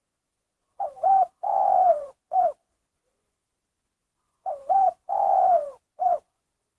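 Spotted dove (terkukur) cooing: two identical call phrases about three and a half seconds apart. Each is a short two-part coo, a longer falling coo, then a single short closing note, the 'kuk satu' ending.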